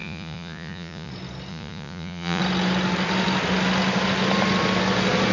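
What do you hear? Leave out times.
UAZ police off-roader driving over a rough dirt track, its engine giving a steady low hum.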